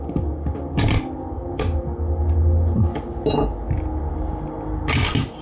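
Parts of a Specna Arms E-14 airsoft rifle being handled during disassembly: a scattered series of plastic and metal clicks, knocks and clatter, with one short ringing clink about halfway through and the loudest knocks about five seconds in.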